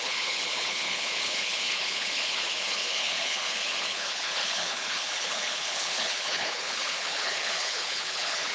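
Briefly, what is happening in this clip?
Plasma cutter hissing steadily as its torch cuts through the rusted steel floor pan.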